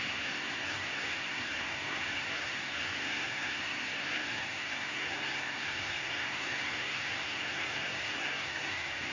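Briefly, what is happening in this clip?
Numatic Henry canister vacuum cleaner running continuously, its motor giving a steady rushing hiss over a low hum that never changes in pitch or level.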